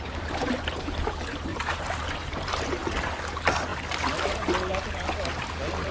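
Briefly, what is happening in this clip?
Kayak paddling on calm sea water.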